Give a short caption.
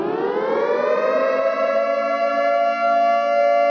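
A siren winding up.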